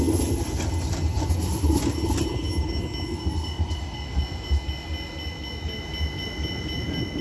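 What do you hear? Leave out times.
A tram running past: a loud low rumble.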